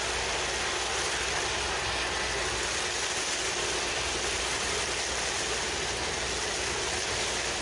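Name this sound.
wind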